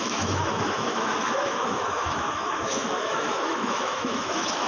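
Thin plastic produce bags crinkling and loose onions with dry, papery skins being rummaged through by hand: a steady rustling with small clicks.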